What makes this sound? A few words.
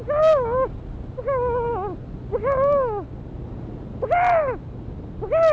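human voice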